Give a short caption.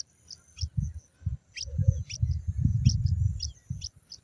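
Pipit nestlings begging.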